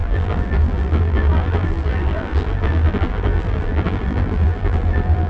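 Tram running along street track: a steady low rumble of the wheels and running gear, with many short irregular clicks as the wheels pass over rail joints and track work.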